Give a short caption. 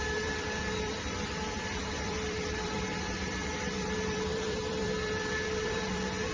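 Corrugated cardboard production line machinery running: a steady mechanical drone with several steady whining tones over it.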